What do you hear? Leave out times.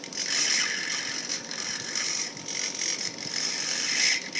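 Two small 12 g hobby servos, a 180-degree pan servo and a standard tilt servo, whirring in many short stop-start bursts as they swing the FPV camera plate.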